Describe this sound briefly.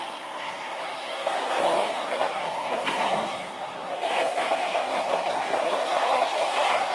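High-pressure washer jet rinsing soap foam off a car's bodywork and wheel: a loud, steady rushing hiss of spray that swells and dips as the lance moves over the panels.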